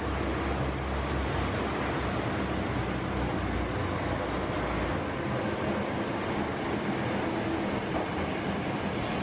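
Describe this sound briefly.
Kyoto Tango Railway KTR8000 diesel railcar running along the station platform: the rumble of its diesel engines with wheels rolling on the rails.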